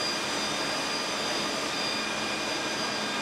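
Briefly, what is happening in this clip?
UV LED curing machine running, its lamp-head cooling fans giving a steady rushing noise with several constant whining tones over it.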